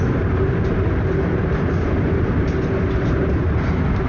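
Steady low rumble of a train running, heard from inside the passenger car, with a faint steady hum over it and a few faint ticks.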